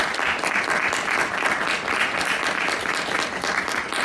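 Audience applauding, a dense stream of many hands clapping that begins to thin out near the end.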